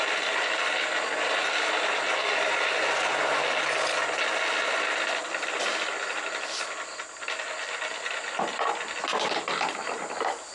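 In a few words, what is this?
forge blower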